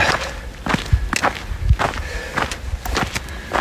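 Footsteps of a hiker walking on a dry dirt trail, about two steps a second.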